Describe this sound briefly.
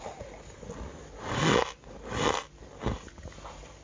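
Soft freezer-frost ice being bitten and chewed off a spoon.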